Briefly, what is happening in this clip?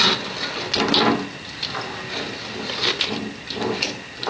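A spatula stirring chicken pieces through a wet yogurt and tomato masala in a large metal pot, in irregular scraping strokes against the pot with a few sharp knocks on its side.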